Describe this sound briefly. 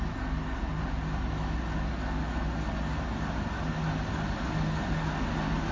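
ChME3T shunting diesel locomotive's six-cylinder diesel engine running with a steady low drone, growing steadily louder as the locomotive approaches and draws up alongside.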